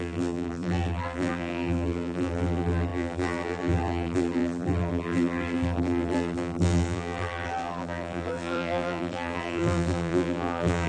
Groentenmarkt, Gent, Belgium - The pleasant Ghent city on a sunny sunday afternoon
On a very sunny sunday, during a smooth autumn, its a good day to take a walk on the pleasant city of Gent (Gent in dutch, Gand in french, Ghent in english). Its a dutch speaking city. In this recording : tramways driving on a curve, very very very much tourists, street singers, ice cream, white wine, oysters, cuberdon (belgian sweets). Nothing else than a sweet sunday afternoon enjoying the sun and nothing else matters. Walking through Korenmarkt, Groentenmarkt, Pensmarkt, Graslei.
15 October 2017, 15:23